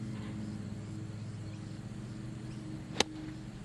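A 54-degree wedge striking a golf ball: one sharp click about three seconds in, a strike a little high on the face. A steady low mechanical hum underneath.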